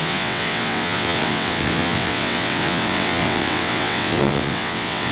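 Storm-force wind and heavy wind-driven rain: a loud, dense, steady rush that starts abruptly a moment in, with an uneven rumble underneath.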